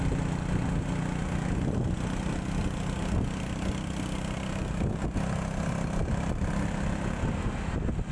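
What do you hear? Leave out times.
Motor scooter engine running steadily while riding at around 40 km/h, a constant low drone with road rumble.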